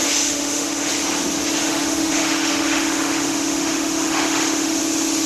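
Steady, fairly loud machine hum of car-wash equipment, such as a pump or compressor motor, holding one pitch over a constant hiss, with faint short hisses now and then.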